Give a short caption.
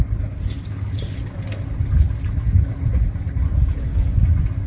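Outdoor ambience.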